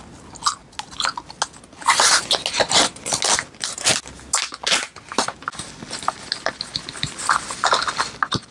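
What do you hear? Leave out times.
Crisp crunching and crackling.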